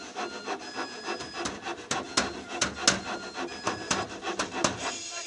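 Carpentry on a timber frame: wood rubbing and scraping under hand tools, with a run of sharp irregular knocks through the middle. Near the end a steady hiss takes over.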